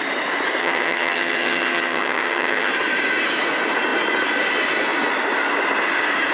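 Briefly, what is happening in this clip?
Freight cars of a CSX mixed freight train rolling steadily past: continuous rumble and wheel clatter on the rails, with a steady high-pitched tone running over it.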